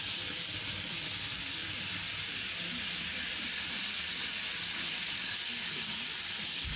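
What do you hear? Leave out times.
Model 485 series 1500 train running around an oval of model track: a steady hissing whirr of its motor and wheels on the rails, swelling and fading as it circles.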